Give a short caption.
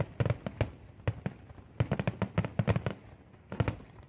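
Aerial fireworks finale barrage.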